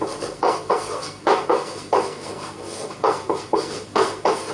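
Chalk writing on a chalkboard: about ten sharp taps and short scratches as strokes are put down, unevenly spaced.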